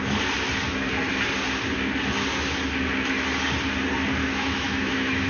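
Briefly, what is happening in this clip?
Small electric drum concrete mixer running, its motor giving a steady hum as the drum turns with dry mix tumbling inside.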